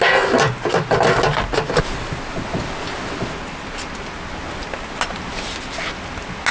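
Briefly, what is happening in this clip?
Crinkling and crackling of a clear plastic package and a thin aluminium foil pot being handled and unwrapped, in irregular bursts.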